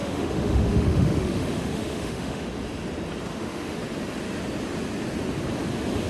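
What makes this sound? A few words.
ocean waves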